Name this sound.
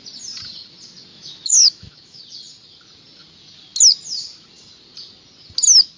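white-eye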